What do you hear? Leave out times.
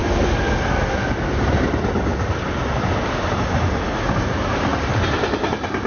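Electric locomotive and a long train of container wagons passing.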